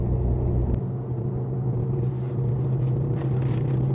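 Car's engine and road noise heard from inside the cabin, a steady low hum. The deepest part of the rumble drops away about a second in.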